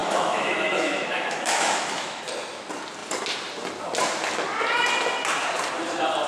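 Badminton rally: a few sharp racket-on-shuttlecock hits, the loudest three spread about a second and a half to two and a half seconds apart.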